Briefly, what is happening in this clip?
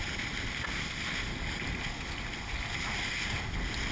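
Skis scraping and hissing over packed snow as the skier carries the camera down the halfpipe, with some wind on the microphone.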